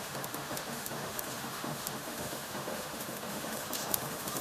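Omelette sizzling and crackling in oil on a tava over a low gas flame.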